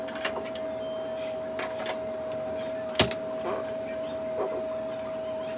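A few light clicks and taps of a toothpaste tube and toothbrush being handled, the sharpest about three seconds in, over a faint steady tone.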